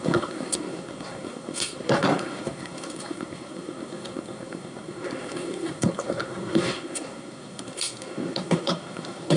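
Double-sided craft tape pulled off its roll and snipped with scissors while a paper oval is handled on a wooden table: a string of short, sharp snips, crackles and clicks, loudest about one and a half to two and a half seconds in and again near the end.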